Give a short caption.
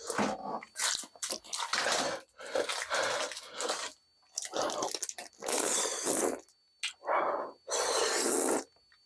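A man breathing hard through the mouth in short, noisy bursts.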